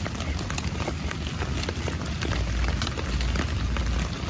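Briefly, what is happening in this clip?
Knife chopping on a wooden cutting board: irregular sharp taps of the blade striking the board, over a steady hiss.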